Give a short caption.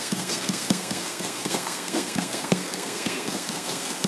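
Felt-tip marker writing on paper: faint, quick scratching strokes and taps as the pen moves.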